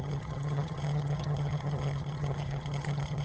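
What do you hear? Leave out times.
Steady wind rush over the microphone of a camera mounted on a moving road bicycle, with the hiss of bicycle tyres on a rain-soaked road.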